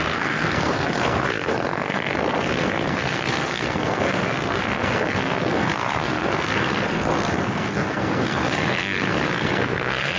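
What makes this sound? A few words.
motorcycle engines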